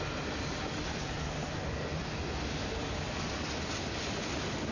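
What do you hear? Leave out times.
Freight train cars (covered hoppers, boxcars and tank cars) rolling past: a loud, steady rumble and clickety-clack of steel wheels over the rails.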